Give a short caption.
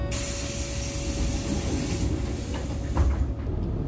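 Inside a moving city bus.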